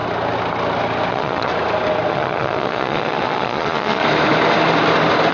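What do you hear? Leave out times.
Off-road 4x4 SUV engine revving up and down as it drives through deep mud. After a cut, flowing water in a shallow stream.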